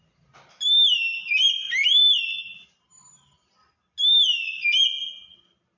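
Oriental magpie-robin singing: two loud phrases of clear whistled notes that glide up and down, the first starting about half a second in and the second about four and a half seconds in.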